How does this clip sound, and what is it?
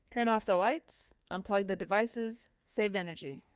Speech > Solo speech
PSA – Save Energy
Short PSA promoting energy conservation for a better environment. Script: "Turn off lights. Unplug devices. Save energy, save the planet."